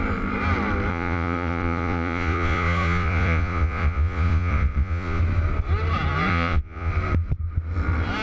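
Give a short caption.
Motocross dirt bike engine heard from a camera on the bike, revving up and down as it is ridden hard along the track, with steady wind rumble on the microphone.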